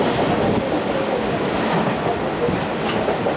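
Mumbai suburban train carriage running at speed, a steady loud rumble and rattle heard from inside the luggage compartment beside an open mesh window.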